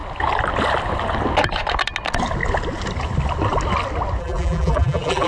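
Kayak paddle strokes splashing and dripping in calm water, with a quick run of sharp knocks about one and a half seconds in. A low rumble of wind on the microphone runs underneath.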